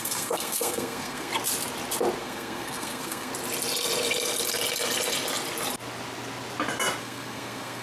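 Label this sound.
pouring liquid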